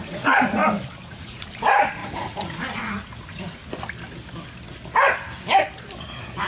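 A dog barking in short single barks, about five in all, two of them close together past the middle.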